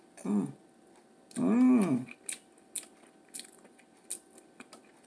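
Chewing a mouthful of boiled egg, with scattered sharp mouth clicks and smacks. Two short hummed sounds of enjoyment come about half a second and one and a half seconds in, the second one longer.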